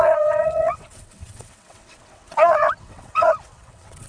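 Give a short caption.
Beagle baying on a rabbit trail.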